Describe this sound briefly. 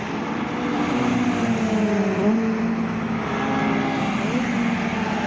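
Several sports cars racing past on a circuit straight. Their engines run at high revs, and the overlapping engine notes rise and fall in pitch as the cars accelerate, shift gears and go by.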